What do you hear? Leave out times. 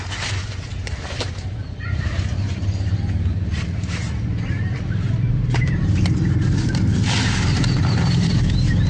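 Weeds being pulled up by hand, leaves rustling and stems crackling.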